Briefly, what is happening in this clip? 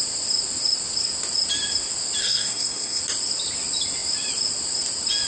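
Wood fire crackling in a metal charcoal retort.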